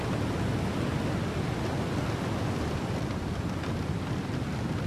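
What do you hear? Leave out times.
Ocean wind and heavy rain: a steady, unbroken rushing noise with a deep low rumble beneath it.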